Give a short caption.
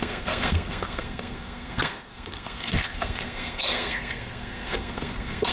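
Rustling and handling noise as a hand-held phone and cloth puppets are moved about.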